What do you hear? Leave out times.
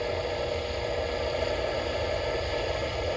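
Sony ICF-C492 clock radio's small speaker hissing with static while tuned between stations during a band scan.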